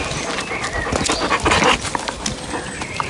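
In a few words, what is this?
dog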